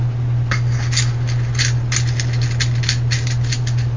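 Small parts being handled off-camera: a quick, irregular run of light clicks and rattles lasting about three seconds, starting about a second in. A steady low electrical hum runs underneath.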